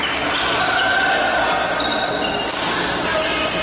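Badminton hall bustle: rackets striking shuttlecocks on several courts, sneakers squeaking on the court mats, and players' voices.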